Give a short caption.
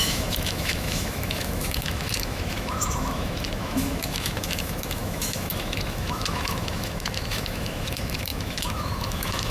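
Cats crunching dry kibble: irregular sharp crunches and clicks as they chew, with a few louder crunches now and then.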